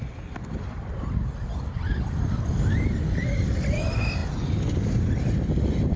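Electric RC truck driving through snow, its motor a faint whine that rises and falls with the throttle, under a heavy low rumble.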